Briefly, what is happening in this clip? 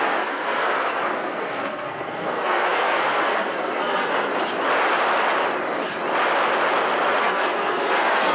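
Onboard audio of an EasyGlider Pro electric RC glider in flight.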